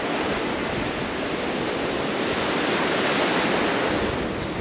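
Steady rushing noise of ocean surf, with wind on the microphone.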